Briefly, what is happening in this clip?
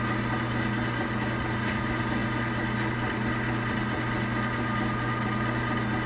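1953 BCA jig borer running steadily, its motor and spindle drive giving a constant hum made of several steady tones while the tool cuts into a brass workpiece.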